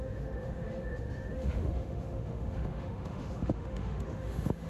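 Las Vegas Monorail train running, heard from inside the car: a steady rumble with a steady motor whine over it, and two sharp clicks about a second apart in the second half.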